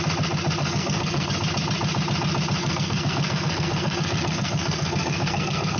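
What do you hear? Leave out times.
A 16 hp stationary diesel engine running with a steady, even beat.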